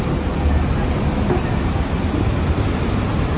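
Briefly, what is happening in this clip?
Street traffic noise: a steady rumble of road vehicles.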